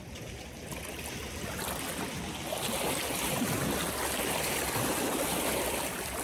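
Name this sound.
waves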